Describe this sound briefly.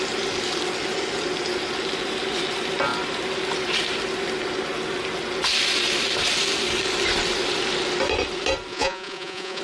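Floured liver cutlets frying in coconut oil in a stainless steel skillet, a steady sizzle.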